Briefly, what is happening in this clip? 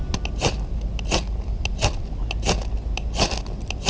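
A knife scraped down a ferrocerium rod again and again, throwing sparks onto birch-bark tinder to light a fire.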